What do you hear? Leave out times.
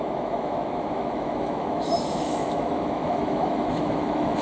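A pair of Indian Railways electric freight locomotives approaching and running past on the rails, the wheel and rail noise growing steadily louder.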